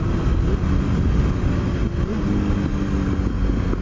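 Honda CBR954RR Fireblade's inline-four engine running at riding speed through a curve, its note shifting a little about halfway through, under heavy wind rumble on the microphone.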